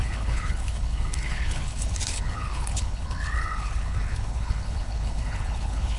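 Birds calling with short chirps, including a clear rising-and-falling call a little past the middle, over a steady low rumble. A few sharp clicks come about two to two and a half seconds in.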